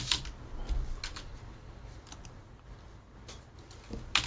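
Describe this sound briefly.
Typing on a computer keyboard.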